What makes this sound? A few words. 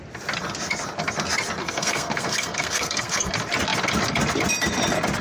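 diesel engine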